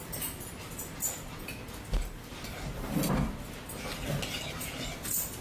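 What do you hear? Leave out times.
Eating at the table: a spoon clinking and scraping in a bowl of chili, with close-up mouth sounds of chewing.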